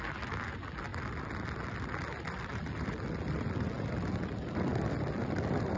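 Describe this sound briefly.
Wind buffeting a phone's microphone held out of the window of a moving car, with road and engine noise underneath.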